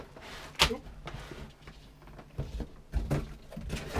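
Cardboard box and packing inserts being handled: a sharp knock about a second in, then a string of knocks, thumps and scrapes.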